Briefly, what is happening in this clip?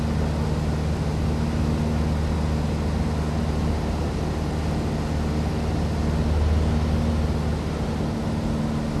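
Cessna 150 heard from inside the cabin in flight: the four-cylinder Continental O-200 piston engine and propeller drone steadily, a low engine hum under a broad rushing noise.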